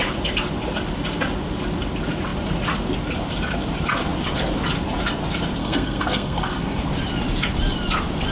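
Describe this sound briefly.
Pigs eating from metal bowls: faint, irregular clicks and ticks of chewing and snouts knocking the bowls.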